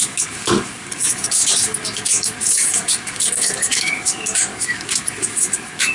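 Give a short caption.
Pre-cut cardstock rose and leaves being pushed out of their die-cut sheet: light paper rustling and crackling, with a few sharp taps.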